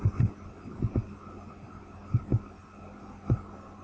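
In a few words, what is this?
mouse clicks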